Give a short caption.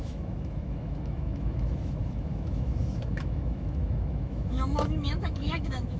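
Scania 113 truck's six-cylinder diesel engine running at a steady cruise, heard from inside the cab as a constant low drone.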